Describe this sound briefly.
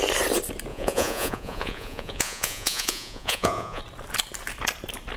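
Close-miked crackling of boiled eggshells being cracked and picked off by fingers, many small sharp clicks, with bursts of chewing and biting on egg in between.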